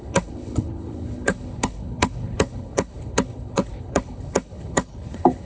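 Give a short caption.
Kizer Justice II fixed-blade knife, with a D2 steel drop-point blade, chopping into a gnarly piece of wood.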